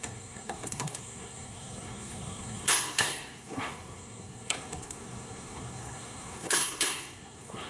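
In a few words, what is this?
ratchet wrench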